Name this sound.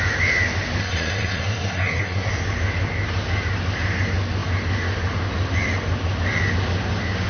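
crow; locomotive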